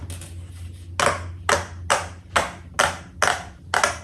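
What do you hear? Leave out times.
Giant square silicone pop-it fidget toy being popped by hand.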